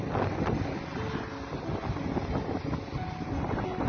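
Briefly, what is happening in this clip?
Wind buffeting the microphone in irregular gusts, over the rush of waves breaking on the beach.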